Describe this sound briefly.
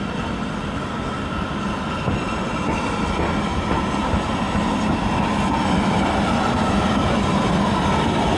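BR Standard Class 4 tank locomotive 80146 and its coaches running slowly alongside the platform: a steady rumble of wheels with clicks over the rail joints and brief squeals, plus a hiss of steam.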